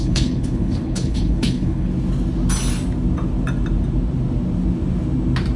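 Light clicks and clinks of plastic tubing being fitted to a small fuel-cell model car and of a glass beaker being picked up and set down on a bench, a run of quick clicks at first and a few more later, over a steady low hum.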